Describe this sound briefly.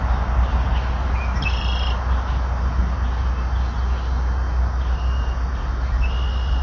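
Outdoor ambience with a steady, fluctuating low rumble of wind on the microphone and a hiss. Over it come about four short high-pitched chirps spread through.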